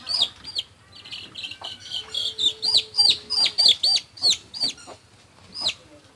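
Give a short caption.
Chicks of native chickens peeping.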